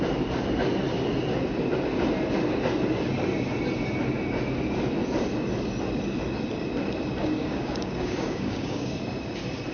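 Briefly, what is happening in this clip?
New York City IRT subway train running along a station platform: a steady heavy rumble with wheels clacking over the rail joints.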